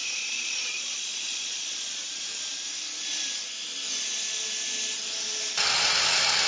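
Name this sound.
angle grinder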